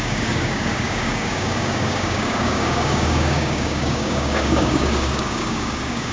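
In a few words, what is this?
traffic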